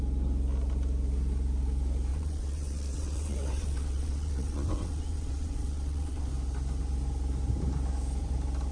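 Boat's onboard generator running with a steady, even low hum, with a few faint knocks from someone moving about in a cockpit locker.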